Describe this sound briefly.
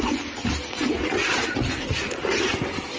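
Footsteps crunching and scraping over loose broken rock in a mine tunnel, irregular small clicks and crunches.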